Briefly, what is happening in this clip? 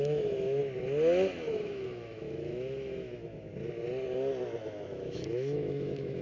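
Snowmobile engine running off-trail in deep snow, its pitch rising and falling constantly as the throttle is worked up and down.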